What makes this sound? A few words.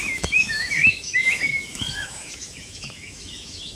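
songbird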